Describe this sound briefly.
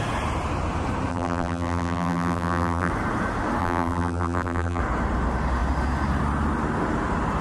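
Motorcycle engine revving.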